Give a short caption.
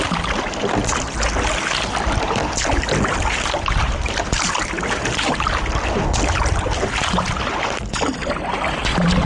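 Water washing along a kayak's hull as it moves through calm river water, with frequent short splashes and drips from paddle strokes.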